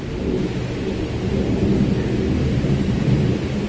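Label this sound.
wind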